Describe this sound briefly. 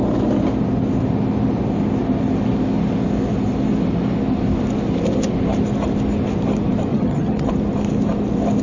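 Steady low engine hum over continuous outdoor background noise.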